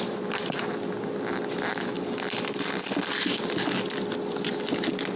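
Milky Way candy-bar wrapper crinkling and crackling in irregular bursts as a cat mouths and paws at it, busiest around the middle.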